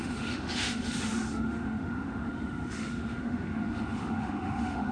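Steady low hum of an underground metro station platform, with faint steady tones over it and a few soft brief noises in the first second or so.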